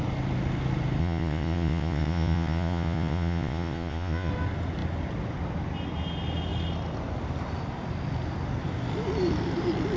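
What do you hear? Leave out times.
A motorcycle ridden through city traffic: its engine running steadily under road and traffic noise.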